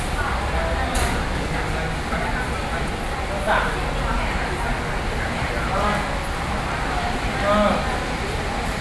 Taipei Chang Gung Memorial Hospital, Taipei City - walking into the hospital
Songshan District, 台北長庚醫院, 29 October 2012